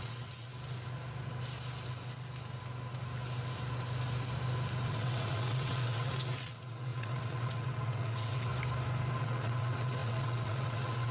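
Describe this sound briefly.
Food sizzling steadily on a teppanyaki iron griddle, with occasional sharp clicks of a metal spatula against the plate, over a steady low hum.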